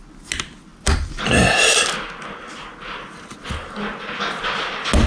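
Combination pliers snipping and working electrical cable: sharp snips about half a second in and again near the end, with a brief rustle of wire and insulation between them.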